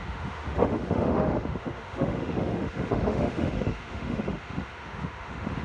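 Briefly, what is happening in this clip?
Wind buffeting the microphone in uneven gusts.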